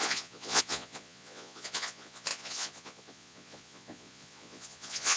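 Trading cards being handled and flicked through by gloved hands: short papery rustles and scrapes, loudest about half a second and half a second in and again near the end, with small ticks between.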